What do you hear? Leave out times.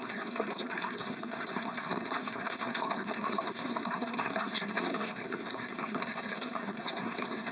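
Aquarium filter pouring water back into the tank.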